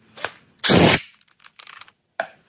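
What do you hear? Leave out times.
Cordless impact driver backing out the cover bolts of a motorcycle ABS pump housing in several short bursts, with light clicks of loose screws and parts between them.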